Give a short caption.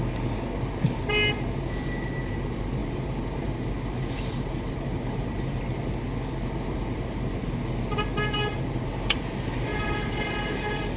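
Car horns honking outside, heard from inside a car.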